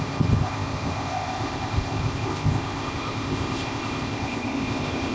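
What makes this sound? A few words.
train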